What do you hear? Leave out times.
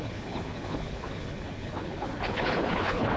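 Wind rushing over the microphone of a motorcycle riding at road speed, with the steady low drone of the 2005 Suzuki GSX-R1000's engine underneath.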